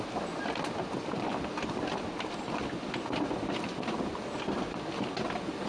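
Automatic car wash heard from inside the car: the cloth strips of the wash brushes slap and drag across the windshield and body in many irregular slaps, over a steady hiss of water spray.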